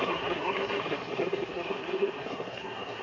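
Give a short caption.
Aquarium filter running: a steady motor hum with water churning and bubbling.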